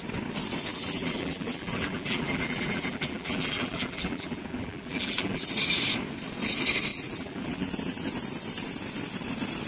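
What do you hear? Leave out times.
A hand tool scraping and rubbing over the surface of a brass bowl.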